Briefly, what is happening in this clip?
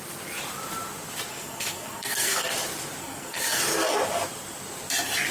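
A metal spatula scrapes and stirs against an aluminium pan, moving whole amla through thick sugar syrup.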